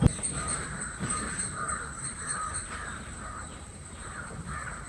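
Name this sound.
birds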